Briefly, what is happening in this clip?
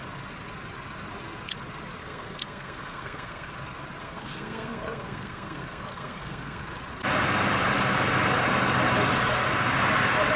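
Outdoor roadside sound of vehicle engines and road traffic, with indistinct voices in the background.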